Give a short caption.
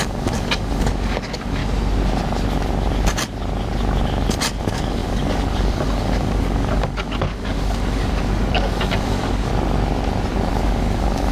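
Domestic cat purring steadily while being stroked, with scattered light clicks and rustles from the hand handling its fur.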